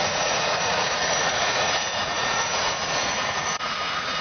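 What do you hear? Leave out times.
Westland Gazelle HT3 helicopters' turbine engines and rotors running as the pair lift off and hover low.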